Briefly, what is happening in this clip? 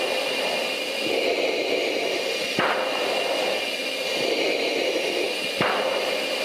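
In-flight jet aircraft noise.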